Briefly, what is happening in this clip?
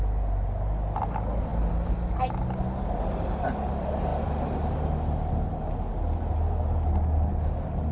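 BMW M Roadster's straight-six engine pulling away.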